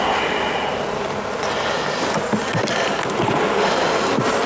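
Honeybee colony buzzing steadily in an open hive, with a few sharp clicks and knocks about halfway through as the wooden frames and metal hive tool are handled.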